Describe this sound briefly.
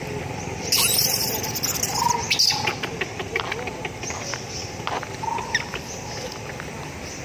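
Short high squeaks and chirps amid scattered clicks.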